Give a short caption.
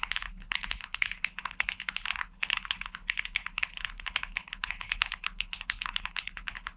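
Fast continuous typing on a gasket-mounted Mammoth75 mechanical keyboard with lubed and filmed Banana Split linear switches, a polycarbonate plate and GMK Modo Lite keycaps, no case PCB foam: a poppy sound, with a few short pauses.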